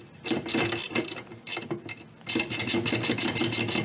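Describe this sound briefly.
Socket ratchet clicking as it backs off the 16 mm lower shock bolt on a 2001 VW Golf mk4's rear suspension.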